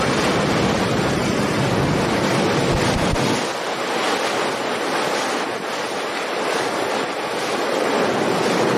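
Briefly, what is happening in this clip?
Wind buffeting the microphone over the churning wash of a passing motor yacht's wake.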